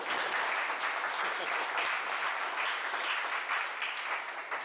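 Audience applauding: dense clapping that dies away near the end.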